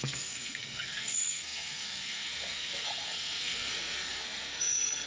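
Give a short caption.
Steady wind rush and road noise from a motorcycle riding slowly in dense traffic.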